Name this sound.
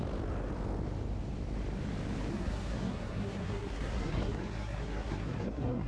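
aircraft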